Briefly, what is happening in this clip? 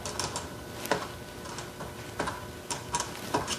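Irregular light metallic clicking and ticking as a washer, used as a makeshift choke wrench, turns a screw-in Remington choke tube down the freshly tapped fine threads of a shotgun barrel clamped in a vise.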